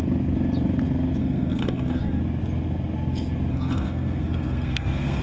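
A motor engine running steadily, with a few short clicks over it.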